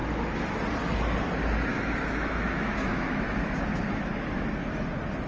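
Steady road traffic noise: a low rumble under a continuous haze of tyre and engine noise, swelling slightly about a second in.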